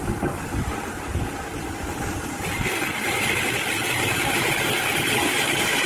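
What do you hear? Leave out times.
Band saw running, its blade cutting through a dry, cracked, weathered slice of log with a steady cutting noise.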